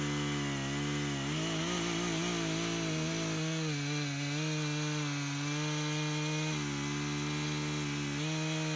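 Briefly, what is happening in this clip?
Echo CS-590 Timber Wolf chainsaw's two-stroke engine running at full throttle while cutting through a log.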